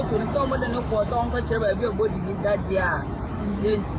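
A woman talking over steady outdoor street background noise of traffic and people's chatter.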